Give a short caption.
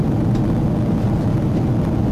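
Steady engine and airflow noise inside the cabin of a Boeing 777-200ER in the climb: its Rolls-Royce Trent 892 turbofans running, heard through the fuselage as an even, deep drone.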